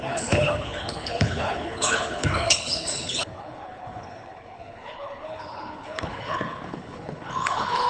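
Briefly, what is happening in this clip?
Basketball being dribbled and bouncing on a hardwood gym floor during play, with indistinct voices of players and spectators in a large gym.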